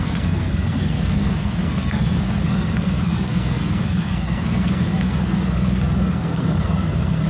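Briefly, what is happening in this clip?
Steady low engine hum, with a few faint short clicks over it.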